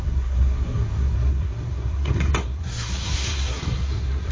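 Cordless drill driving a screw into the air conditioner's ceiling shroud, whirring with a faint whine for about a second and a half from about three seconds in, then stopping sharply. A few clicks come just before it, and a steady low rumble runs underneath.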